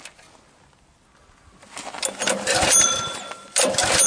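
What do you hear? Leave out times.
Aerosol can of starting fluid sprayed in about seven short squirts.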